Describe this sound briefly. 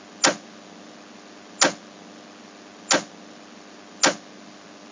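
Small magnetic balls clicking and snapping together as ball-built walls are set in place.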